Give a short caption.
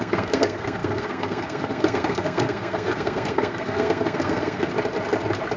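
Heavy rain hitting a window: a dense, steady rush of countless small drop impacts that never lets up.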